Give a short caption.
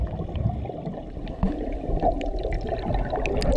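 Muffled rushing and bubbling of river water heard with the camera submerged after a kayak capsize.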